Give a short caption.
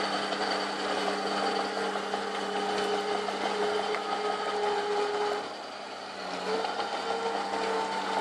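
Small crawler bulldozer's diesel engine running steadily while pushing soil.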